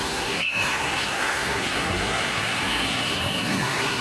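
Steady, loud running noise of a Chao Phraya river express boat's engine alongside the pier, with a brief high tone about half a second in.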